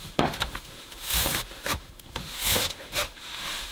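Kitchen knife chopping chives on a cutting board: about five sharp chops at an uneven pace, with lighter cuts between.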